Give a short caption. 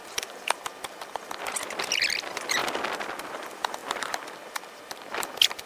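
Digging by hand in soil at a rabbit warren: a spade scraping and soil and small stones clicking, in a run of short, irregular scratchy scrapes and clicks.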